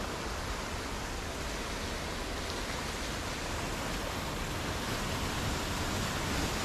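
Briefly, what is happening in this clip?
Ocean surf breaking and washing over shoreline rocks.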